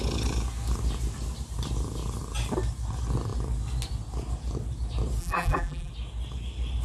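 Eating by hand close to the microphone: chewing, with small mouth clicks and smacks over a steady low rumble. One short, sharp high-pitched sound stands out a little over halfway through.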